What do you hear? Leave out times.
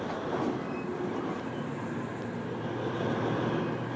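Heavy mining machinery running, a steady loud rumble with continuous rattling and clanking.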